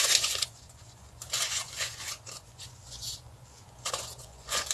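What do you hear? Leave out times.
Gloved hands setting balls of bread-roll dough into a parchment-lined round cake tin.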